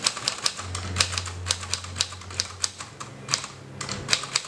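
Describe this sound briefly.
Typing on a Smith-Corona manual typewriter.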